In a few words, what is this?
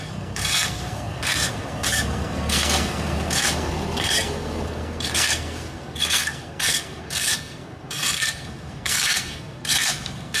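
scraping tool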